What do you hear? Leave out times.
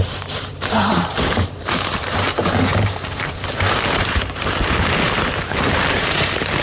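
Plastic bags and food packaging crinkling and rustling as food is taken out of a refrigerator, with occasional knocks of containers.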